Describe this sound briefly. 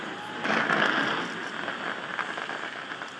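Fireworks going off in a dense, continuous crackle.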